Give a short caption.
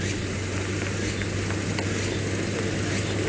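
Toyota Hilux Surf SUV driving slowly up a gravel track towards the listener, a steady low engine hum growing louder as it comes nearer.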